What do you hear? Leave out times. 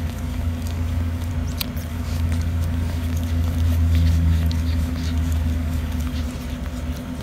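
Newborn Bichon Frisé puppies suckling at their mother's teats: a soft, rapid run of small wet smacking clicks.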